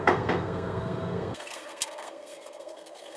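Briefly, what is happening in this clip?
A drill press runs steadily as it bores into a small wooden part.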